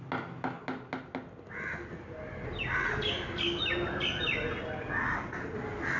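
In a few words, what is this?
crow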